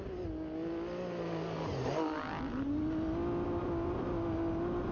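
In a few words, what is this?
truck engine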